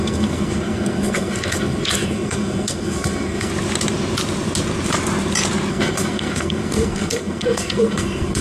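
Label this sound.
ambience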